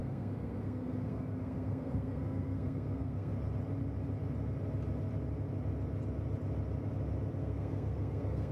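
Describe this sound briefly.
KiHa 183-series diesel railcar running, heard from inside: a steady running noise with a faint steady tone.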